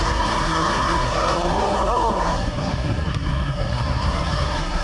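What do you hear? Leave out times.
Triumph Street Triple 765 RS inline-three engine heard onboard at track speed, with a steady rush of wind.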